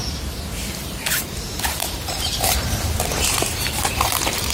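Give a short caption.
Cat meowing faintly.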